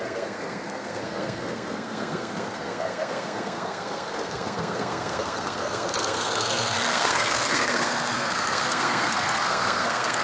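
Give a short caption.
O-gauge model train running on its track.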